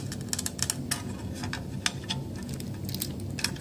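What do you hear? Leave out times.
Metal clicks and scrapes of the floor plate being worked loose and slid off a USGI aluminium AR-15 magazine by hand.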